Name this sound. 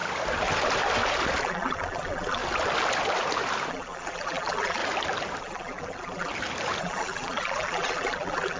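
boat wake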